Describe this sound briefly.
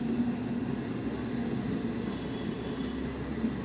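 Eastern Railway electric multiple-unit local train rolling along the platform, a steady rumble of wheels and running gear with a low hum.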